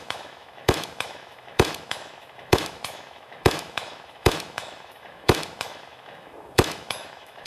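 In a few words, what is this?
rifle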